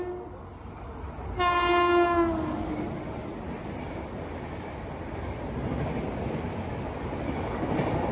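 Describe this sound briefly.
Indian Railways train horn sounding in several long blasts.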